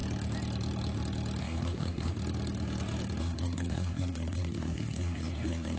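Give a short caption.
Drag-racing motorcycle engine.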